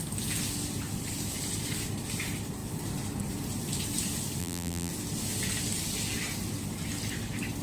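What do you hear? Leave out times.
Water gushing steadily from a garden hose as it is sprayed around, with uneven splashing.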